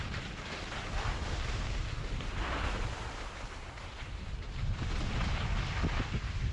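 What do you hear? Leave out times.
Wind rushing over the camera microphone while skiing downhill, a steady low rumble, with the hiss of skis scraping across chopped-up snow swelling and fading on each turn.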